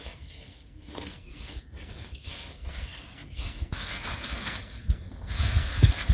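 A tool rubbing and scraping over a hard surface in repeated strokes, faint at first, then louder and denser over the last few seconds with some low thumps near the end.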